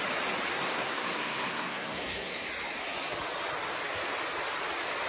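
A small mountain creek cascading over rocks: a steady rush of running water.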